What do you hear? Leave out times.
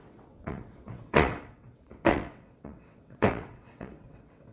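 Soft bread dough being kneaded by hand in a glass mixing bowl: a dozen or so irregular thuds and knocks of hand and dough against the bowl.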